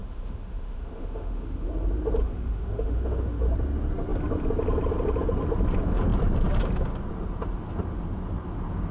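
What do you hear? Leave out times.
Car driving in city traffic, heard from inside the car: a heavy low rumble of engine and road noise, with engine pitch rising and falling as the car speeds up and slows, and a few short knocks.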